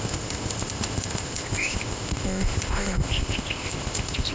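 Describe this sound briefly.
A baby duckling peeping.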